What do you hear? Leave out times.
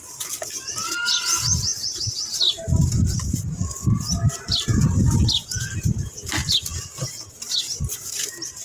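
Hands squeezing and crushing soft lumps of red dirt.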